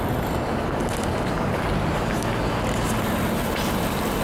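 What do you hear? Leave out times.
Steady city street ambience, a continuous haze of distant traffic.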